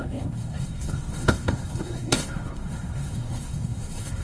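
Fingers scratching and tapping a small handheld compact mirror close to the microphone, with two sharp clicks less than a second apart near the middle.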